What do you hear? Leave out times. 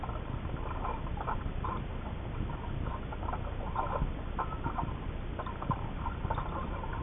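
Underwater ambience picked up by an underwater camera's microphone in freshwater: a faint steady hiss with irregular soft clicks and crackles.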